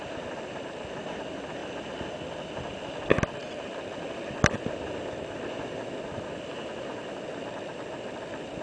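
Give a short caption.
Steady rushing noise of ocean surf breaking over a rocky shore.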